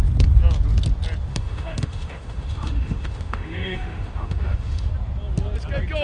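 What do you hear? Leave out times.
Footballs being kicked and bouncing on a grass pitch: a scattered string of sharp thuds.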